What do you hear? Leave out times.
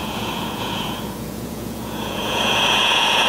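A woman breathing slowly and audibly through held yoga breaths in downward-facing dog.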